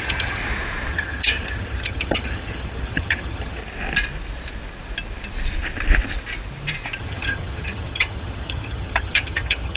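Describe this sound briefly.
Irregular metallic clicks and clinks of hand tools and parts being handled under a car.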